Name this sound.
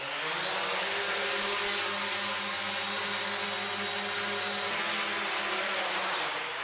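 drone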